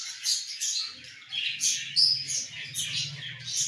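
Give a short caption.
A flock of budgerigars chirping and chattering continuously, many birds calling over one another in quick, high chirps.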